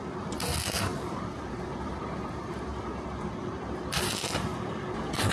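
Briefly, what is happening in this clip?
Short, dry scraping strokes: a few separate ones.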